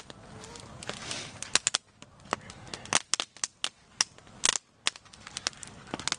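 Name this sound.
campfire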